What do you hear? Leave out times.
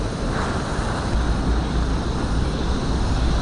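Steady chirring of insects in the open.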